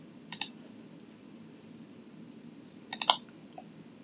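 Computer mouse button clicks over faint room hiss: a quick double click about half a second in, then a cluster of two or three clicks about three seconds in and a lighter single click just before the end.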